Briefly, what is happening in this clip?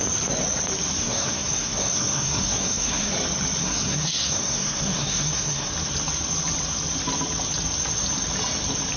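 Kitchen cooking sounds: a steady low hiss of a pan over a low gas flame with a few light clicks.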